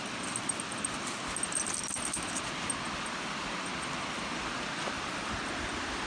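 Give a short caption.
Steady rushing of the Provo River, a snowmelt mountain river, with a few sharp clicks.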